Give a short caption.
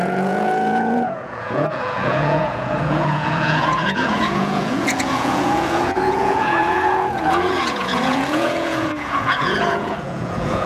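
BMW 5 Series (E39) drift cars sliding sideways, engines revving up and down again and again while the rear tyres spin and squeal across the tarmac.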